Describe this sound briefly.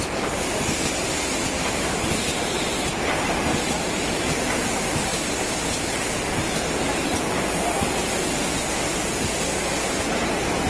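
Automated packaging line machinery running: steady machine noise with faint clicks mixed in.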